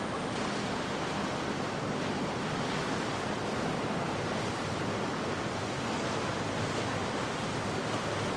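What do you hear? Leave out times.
Wind and the rush of water from boat wakes.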